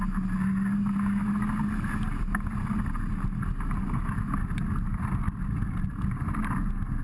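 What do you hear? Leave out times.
Muffled riding noise picked up by a bike-mounted camera while cycling in rain: a steady low rumble of wind and tyres.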